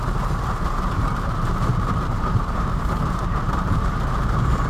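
Steady rumble of a car driving in heavy rain, heard from inside the cabin, with an even hiss over it.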